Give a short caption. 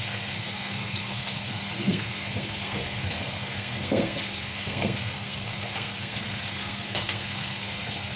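Soft knocks and handling noise of tomatoes being worked by hand in a plastic bowl.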